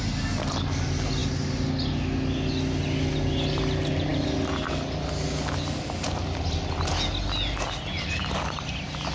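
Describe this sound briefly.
Footsteps on gravel, with scattered light clicks, over a steady low hum.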